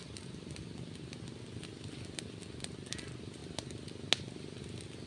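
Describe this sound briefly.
Small open fire of twigs and dry grass crackling, with sharp pops scattered irregularly throughout.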